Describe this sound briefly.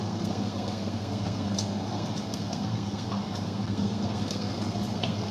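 Food sizzling steadily in a pot on the stove while a metal utensil stirs and scrapes, with scattered clinks and knocks of metal against the steel pots.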